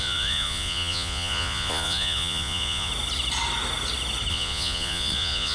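Insects chirping in rapid, evenly pulsed trains over a steady low rumble, with a bird whistling a short rising-then-falling call twice in the first half.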